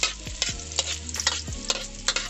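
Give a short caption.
Ginger sizzling in very hot cooking oil in a wok, with a metal ladle clinking and scraping against the pan at irregular intervals as it is stirred.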